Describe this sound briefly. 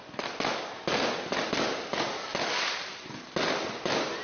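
Aerial firework shells bursting in quick, irregular succession, about ten loud sharp bangs, each trailing off in a fading rumble.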